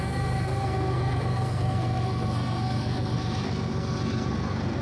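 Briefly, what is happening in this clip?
Freight train of autorack cars rolling past, with wheel squeal and clickety-clack of the wheels over the rail.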